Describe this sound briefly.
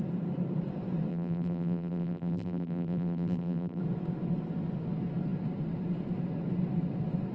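Steady cabin noise of a Boeing 777-300ER on approach with its flaps extended, heard beside the wing: a low, even drone of the GE90 engines and the rush of air, with faint steady tones above it.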